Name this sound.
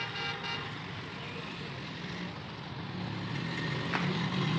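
locomotive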